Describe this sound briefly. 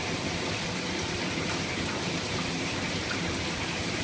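Esatto EDW6SL dishwasher running with its door closed, water spraying and splashing steadily inside, in what is taken to be a rinse stage.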